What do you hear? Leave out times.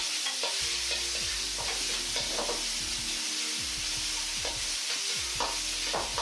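Minced pork frying in hot oil in a wok, a steady sizzle, with a steel ladle scraping and clinking against the wok again and again as it breaks up and spreads the meat.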